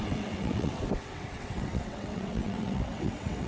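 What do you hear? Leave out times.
A motor vehicle passing close by on the road.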